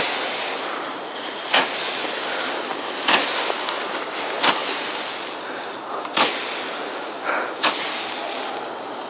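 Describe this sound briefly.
A 20-shot Roman candle firing.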